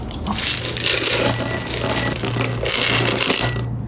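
Dry dog kibble poured from a plastic jar into a small ceramic bowl. The pellets rattle and patter in quick clusters from about a second in until near the end.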